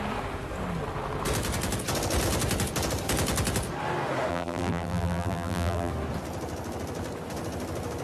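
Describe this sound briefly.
Repeated bursts of rapid automatic gunfire over the running engines of vehicles in a film car-chase sound mix.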